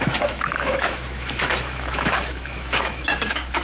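Scattered light clinks and knocks of plates and cutlery, with a few footsteps, over a steady low hum.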